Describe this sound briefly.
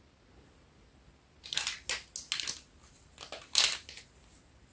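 Small plastic toys being handled.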